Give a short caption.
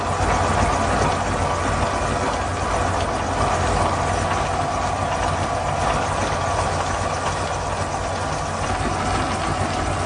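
Small milling machine running steadily.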